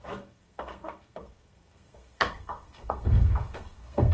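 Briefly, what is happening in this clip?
Thin metal hand tool scraping and picking at the old worm-eaten chestnut wood of a table's frame, making irregular light clicks and scrapes.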